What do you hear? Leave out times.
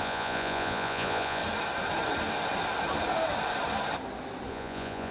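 Steam locomotive hissing loudly and steadily as steam escapes.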